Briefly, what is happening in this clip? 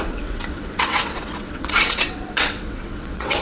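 Irregular clicks and clacks of small hand tools and plastic wiring parts (bulb holders, a two-pin plug, a screwdriver, pliers) being handled on a tabletop.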